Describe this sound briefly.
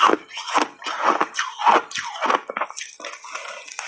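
Refrozen ice chunks dusted with matcha and milk powder being bitten and chewed close to a clip-on microphone. Sharp crunches come in quick, irregular succession.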